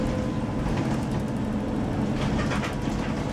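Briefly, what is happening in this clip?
Inside a moving Mercedes-Benz Citaro single-deck bus: the engine runs steadily under the floor, while the body and fittings knock and rattle over a bumpy road.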